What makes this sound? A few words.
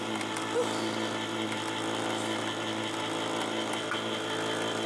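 can opener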